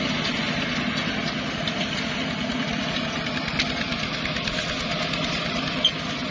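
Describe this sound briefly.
Single-cylinder diesel engine of a two-wheel walking tractor running steadily as it pulls a trailer loaded with sacks of rice.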